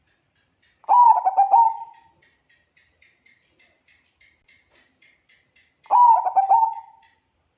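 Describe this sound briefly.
Zebra dove (perkutut) singing.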